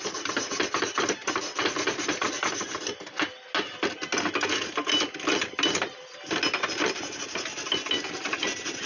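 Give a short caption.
Wire brush scrubbing a steel weld in runs of fast back-and-forth strokes with short pauses, cleaning slag off flux-core welds.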